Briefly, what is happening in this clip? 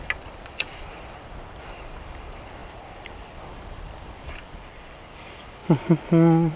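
A spinnerbait cast with a baitcasting reel.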